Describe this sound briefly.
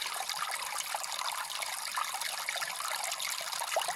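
Shallow creek water trickling and splashing over layered shale ledges in small cascades, close to the water.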